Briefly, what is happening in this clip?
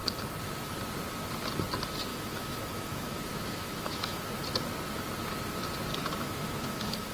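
Computer keyboard keys clicking in scattered, irregular keystrokes as code is typed, over a faint steady tone and background hiss.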